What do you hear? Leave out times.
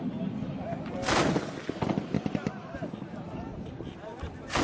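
Gunfire in a battle.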